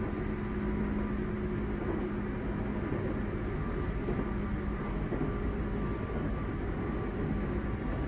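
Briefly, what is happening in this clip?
Tobu Skytree Line electric train running, heard from inside its cab: a steady rumble of wheels on rail with a constant low hum over it.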